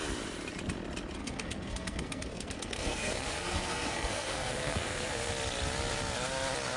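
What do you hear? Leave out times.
Chainsaw running at high revs.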